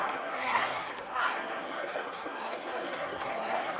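Crowd chatter in a high school gymnasium: many spectators and players talking and calling out at once, with no single voice standing out.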